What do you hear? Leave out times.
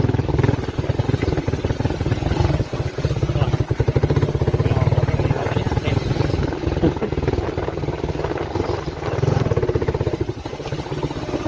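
Motorcycle engine running steadily as the bike rides over a rough, muddy dirt road.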